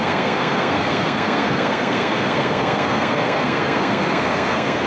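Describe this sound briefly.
Heavy whitewater rapids rushing in a loud, steady wash of noise.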